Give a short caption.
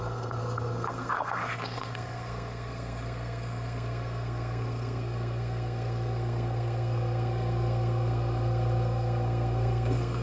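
Handling noise.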